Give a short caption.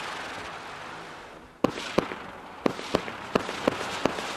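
A Röder Chaos Kometen firework battery (49 shots of 20 mm turning coloured comets) firing in salvos.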